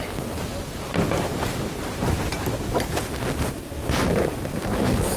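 Handling noises as a bag is set down at a desk and rummaged through: a sharp knock about half a second in, then a louder rustling scuffle about three and a half seconds in, over low room noise.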